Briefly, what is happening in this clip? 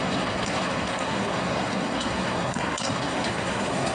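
Steady outdoor background rumble of distant traffic, with a few short sharp clicks.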